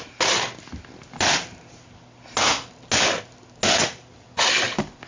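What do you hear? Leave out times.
Repeated sharp blows of a metal tool stabbing into a plastic VHS head-cleaner cassette, cracking and breaking its shell.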